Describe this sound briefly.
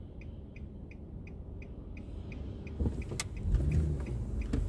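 Car driving, heard from inside.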